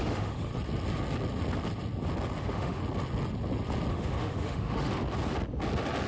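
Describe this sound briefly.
Wind rushing over the microphone on a moving motorcycle, with steady engine and road noise beneath it.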